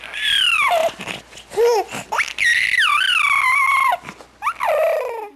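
Baby's drawn-out, high-pitched squealing vocalisations, several long sounds that slide down in pitch, the longest lasting over a second near the middle.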